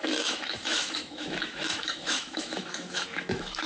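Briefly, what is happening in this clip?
Close-miked chewing of pork innards curry and rice: wet smacking and crunching mouth sounds, with many short clicks.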